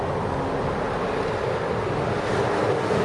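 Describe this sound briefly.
Steady rush of city street traffic noise heard while moving along the road, with cars passing.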